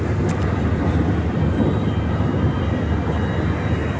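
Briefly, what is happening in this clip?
Ferry's engines running with a steady low drone, heard from the open deck.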